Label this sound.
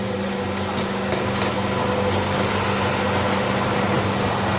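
hydraulic pump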